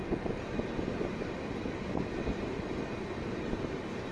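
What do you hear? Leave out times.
Train rolling along the track.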